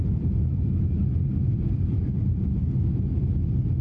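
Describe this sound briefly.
Boeing 757's jet engines at takeoff thrust together with the rumble of the wheels on the runway, heard from inside the cabin during the takeoff roll. The sound is a loud, steady, deep roar with a faint high whine above it.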